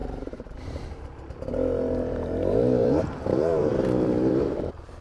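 Dirt bike engine running at low revs, then revved hard from about one and a half seconds in, in two pushes with a short dip between, its pitch rising and wavering with the throttle before dropping back about four and a half seconds in.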